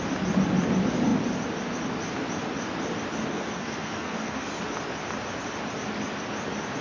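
An insect, cricket-like, chirping steadily: short high-pitched chirps, evenly repeated about two or three times a second, over a constant outdoor hiss. A low rumble rises briefly in the first second or so.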